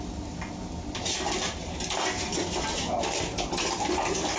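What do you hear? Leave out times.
Empty aluminium pop cans clinking and rattling together as a small dog tugs at the plastic bag holding them, with the bag rustling; irregular clatters throughout.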